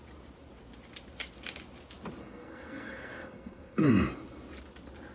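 A few faint clicks and ticks from fingers working a tenkara rod tip and its line, then a man clearing his throat once, loudly, about four seconds in.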